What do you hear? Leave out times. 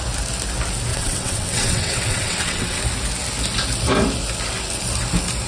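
Beef (picanha and vacío) sizzling on an iron parrilla grill over hot embers.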